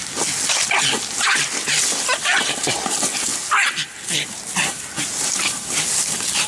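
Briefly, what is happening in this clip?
American Eskimo dog barking and yipping in short, irregular bursts.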